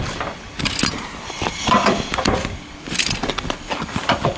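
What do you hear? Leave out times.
Side curtain of a curtainsider trailer being fastened.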